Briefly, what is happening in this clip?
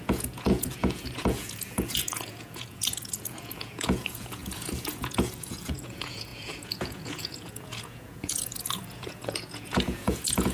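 Close-miked eating sounds: chewing a mouthful of rice and curry, with frequent irregular wet smacks and clicks of the lips and mouth.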